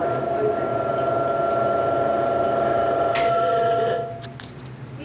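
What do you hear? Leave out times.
Vintage exhaust fan running: a steady airy hum with a motor whine.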